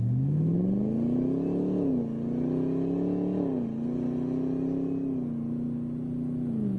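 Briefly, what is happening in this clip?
Land Rover Defender with a supercharged GM LT4 V8 pulling away and accelerating hard.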